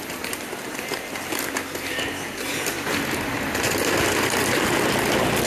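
Steady hum in the terminal with scattered light clicks of footsteps, then about four seconds in, after passing out through the exit doors, the background grows louder with the running engines of the buses at the stops and passing traffic.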